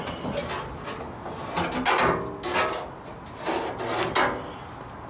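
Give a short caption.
Loose steel boot-floor panel of a Mazda RX-7 FD shell being lifted out, knocking and scraping against the body: several metallic clanks with short ringing.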